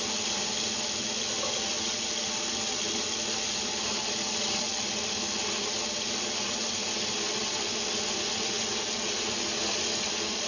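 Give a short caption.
Myford ML7 lathe running steadily while a light skim cut puts a shallow groove in a steel shaft, with a steady high-pitched whine over the machine's hum.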